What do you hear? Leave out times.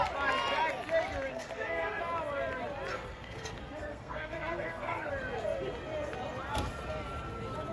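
Spectators shouting and cheering on runners in a race.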